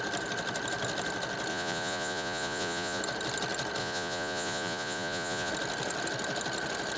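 Brother electric sewing machine running at a steady speed, stitching through hair wefts under an open (zipper) presser foot: a steady high motor whine over a rapid, even needle clatter.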